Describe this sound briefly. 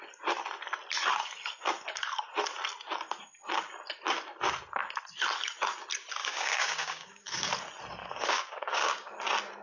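Crunching and chewing of ice thickly coated in dry matcha powder, bitten off in big bites.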